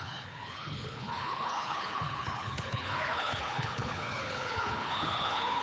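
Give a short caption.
Indoor volleyball game: players and spectators calling and shouting over thumps of the ball, echoing in a large gymnasium.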